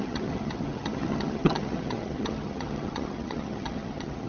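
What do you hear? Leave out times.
Car turn signal ticking at an even rhythm.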